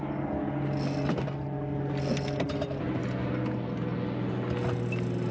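Hoisting gear at work as a line is hauled in through blocks to the cockpit, lifting a roller-furling forestay up the mast: scattered sharp mechanical clicks over a steady low hum.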